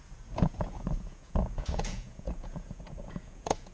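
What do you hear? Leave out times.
Irregular knocks and thumps from footsteps and from handling a Nerf blaster with the camera taped to it.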